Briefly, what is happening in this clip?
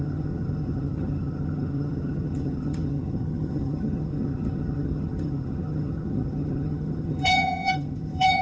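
Steady rumble of a BLS RABe 515 electric multiple unit running at speed, heard in the driver's cab.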